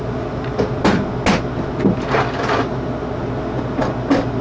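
Tools clattering and knocking as someone rummages for a screwdriver: a scatter of sharp clicks and knocks over several seconds, the loudest about one and a half seconds in.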